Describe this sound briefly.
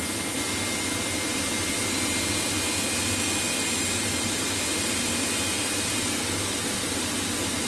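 Factory machinery running with a steady, loud roar and a thin, high, steady whine over it.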